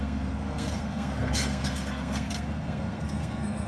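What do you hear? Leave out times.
Diesel engines of a tracked excavator and a dump truck running steadily while the excavator loads soil.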